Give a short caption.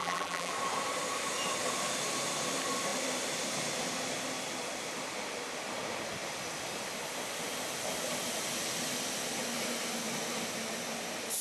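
An MTR East Rail line Metro-Cammell electric train (MLR) is pulling out and running past. The wheels rumble steadily on the rails with held whining tones, and the sound slowly fades as the train leaves.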